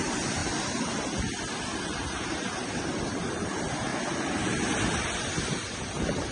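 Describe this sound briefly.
Ocean surf washing on a beach, with wind buffeting the microphone.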